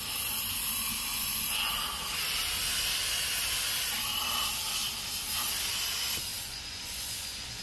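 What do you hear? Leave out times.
Gas cutting torch burning with a loud, steady hiss, its flame pushed deep inside a motorcycle muffler to cut out the internal baffles.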